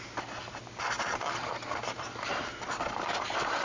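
Hands rustling and scraping against a plastic box insert tray while lifting the contents out, with the loudest scrape just before the end.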